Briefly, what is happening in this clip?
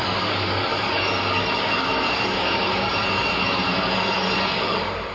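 Otis hydraulic elevator car travelling in its shaft, heard from a ceilingless cab.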